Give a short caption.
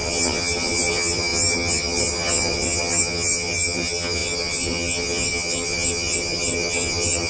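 Night chorus of crickets and other insects in the grass: a steady, high-pitched trilling that pulses in an even rhythm.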